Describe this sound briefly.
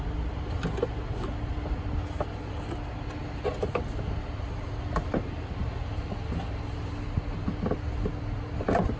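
Plastic engine cover of an F-150 EcoBoost being handled and pressed back onto its mounts: scattered clicks and knocks.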